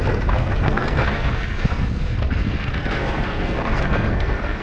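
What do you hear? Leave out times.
Wind buffeting the microphone of a Deviate Claymore mountain bike descending a gravel and rock trail, with tyres crunching over loose stones and the bike rattling and knocking over bumps.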